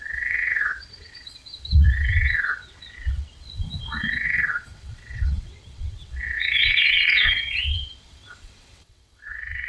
Sound effects > Animals
Änggårdsbergen 5 frogs 2 (cleaned)
Frogs, early morning, early summer. Frogs calling and spawning. Änggårdsbergen, Göteborg. Cleaned from hiss in Audacity (and the original recording is under same name - "cleaned")
ambience, birds, field-recording, frogs, nature